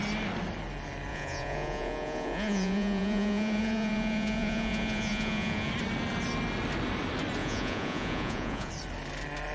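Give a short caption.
Small glow-fuel nitro engine of a Tamiya TNS-B RC truck running at high revs under varying throttle.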